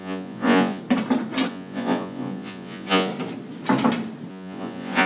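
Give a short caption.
Scattered knocks and clunks of the rear door panel being fitted back onto a 1948 Mills War Eagle slot machine's cabinet, about seven of them.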